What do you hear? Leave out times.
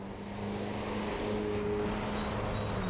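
A motor vehicle approaching, its engine hum and road noise growing steadily louder.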